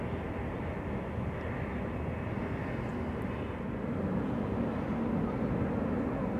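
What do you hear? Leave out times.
Jet airliner engines running steadily as a twin-engine widebody moves along the runway, a continuous noise with a low hum underneath.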